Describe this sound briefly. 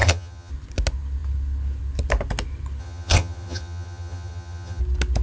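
Keystrokes on a computer keyboard, typed in short irregular runs with pauses between them.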